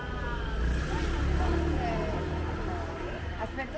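Motor scooter riding past close by, its engine swelling about a second in and fading over the next couple of seconds, with people talking around it.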